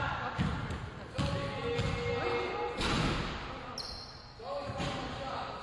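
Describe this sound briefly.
Basketballs bouncing on a hardwood gym floor, a run of repeated thuds, with people talking in the background.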